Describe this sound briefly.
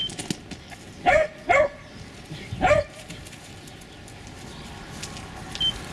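Beagle puppies barking.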